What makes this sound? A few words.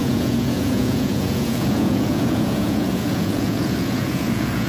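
motorcycle engines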